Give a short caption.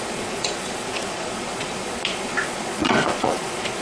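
Small clicks and taps of a circuit board and tools being handled on a tabletop.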